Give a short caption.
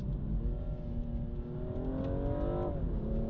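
BMW M235i's turbocharged 3.0-litre inline-six heard from inside the cabin, accelerating hard through the gears.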